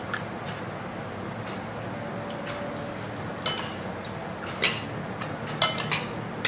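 Spoons clinking and scraping against plates as two people eat, with scattered sharp clinks and a few close together near the end.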